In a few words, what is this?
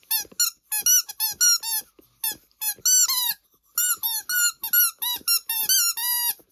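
squeaky toy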